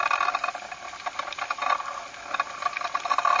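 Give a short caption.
Muffled underwater noise recorded through a fishing-line camera's waterproof housing as it turns in the tide current.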